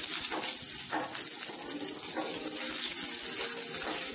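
Mustard seeds, urad dal and fenugreek seeds frying in hot sesame oil in a steel pan: a steady sizzle with a few sharp pops as the mustard seeds begin to splutter, the tempering stage of the chutney.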